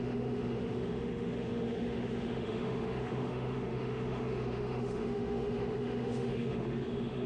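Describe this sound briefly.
Tractor's diesel engine running steadily under load, heard from inside the cab, while it drives a wide rotary cutter mowing tall grass and brush.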